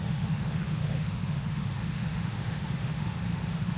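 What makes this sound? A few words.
background noise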